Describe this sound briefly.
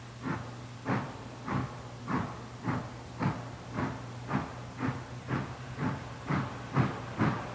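Steam locomotive exhaust chuffing.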